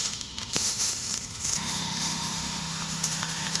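Dry twigs and cut branches rustling and crackling with small snaps as someone moves through and handles a pile of brushwood.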